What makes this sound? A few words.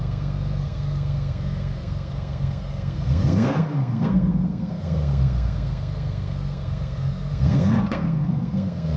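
car engine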